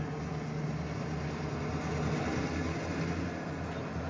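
Freight train of tank cars rolling past: a steady rumble of steel wheels on the rails, with a low, even hum underneath.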